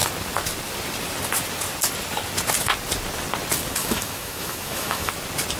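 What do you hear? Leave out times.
Cat wand toy being jiggled and dragged over a foam floor mat: scattered light ticks and taps at an irregular pace.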